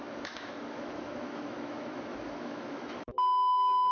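A loud, steady, high-pitched beep cuts in suddenly about three seconds in: a TV colour-bar test tone used as a transition effect. Before it there is a quieter steady hiss-like noise.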